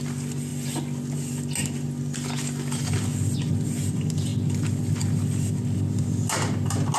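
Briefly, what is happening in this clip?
Dishes being washed by hand in a sink. Ceramic bowls and plates clink against one another and against a metal tray, with intermittent splashes and runs of tap water.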